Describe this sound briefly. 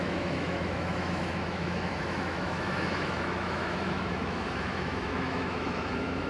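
Embraer ERJ 145 regional jet taxiing, its two rear-mounted turbofan engines running with a steady jet whine and rush.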